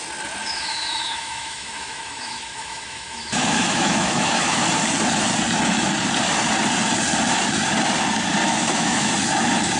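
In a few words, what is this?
steam locomotive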